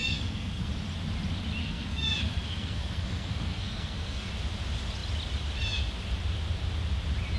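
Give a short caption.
A bird calling repeatedly outdoors.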